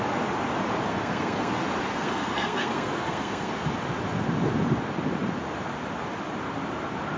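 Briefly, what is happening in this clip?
Boeing 737 MAX 8 airliner's CFM LEAP-1B turbofan engines at takeoff thrust, a steady jet roar that slowly fades as the aircraft climbs away.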